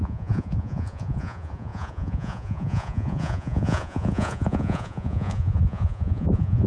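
Hoofbeats of racehorses cantering on a dirt gallop: an uneven run of dull thuds, with a few louder ones near the end.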